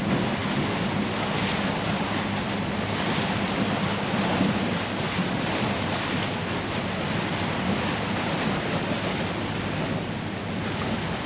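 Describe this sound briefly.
Steady rush of water and wind as an icebreaker sightseeing boat pushes through broken drift ice, with a low engine hum underneath.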